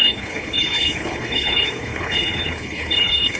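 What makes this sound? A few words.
reversing alarm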